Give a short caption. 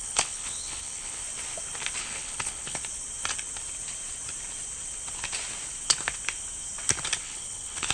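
Short-handled digging tool chopping and scraping into soil and roots.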